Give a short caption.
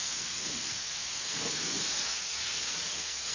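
Steady hiss of a DeVilbiss SRi Pro spot-repair spray gun at about 2 bar, atomising leather dye in long passes.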